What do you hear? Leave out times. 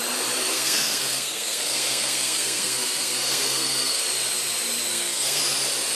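Parrot AR.Drone quadcopter's four rotors spinning up for takeoff.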